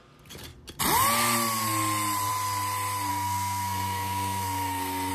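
Air-powered dual-action sander starting about a second in, spinning up fast and settling into a steady high whine with hiss, as it sands orange paint off a 1932 Ford body with 120-grit paper.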